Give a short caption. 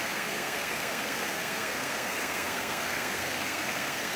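Water pouring over a concrete dam spillway into the pool below: a steady, unbroken rush.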